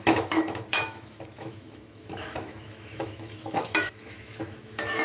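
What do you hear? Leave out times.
Spatula stirring thick chilli chicken pieces and sauce in a metal kadai, scraping and knocking irregularly against the pan as the chicken is tossed to coat it.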